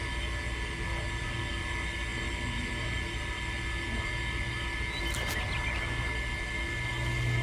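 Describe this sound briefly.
Small electric motor driving the rollers of a miniature sugarcane juicer, a steady whine.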